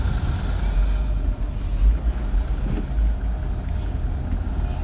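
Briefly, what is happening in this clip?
Jeep crawling over slickrock, heard from inside the cabin: a steady low rumble of engine and tyre noise.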